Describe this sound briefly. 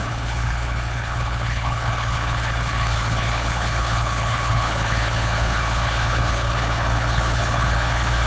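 Ford 4610 tractor's three-cylinder diesel engine running steadily under load while pulling a rotavator through soil.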